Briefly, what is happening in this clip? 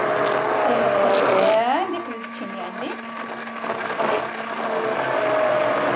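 Hand-held stick blender running in a plastic bowl, blending eggs with orange pieces and zest into a froth. Its loudness and pitch shift several times as it works through the mixture.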